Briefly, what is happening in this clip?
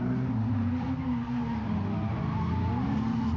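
Several drift cars sliding through a corner together, their engines revving up and down over a constant squeal of spinning, sliding tyres.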